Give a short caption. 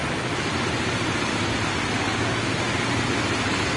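Heavy rain falling, a loud, steady hiss.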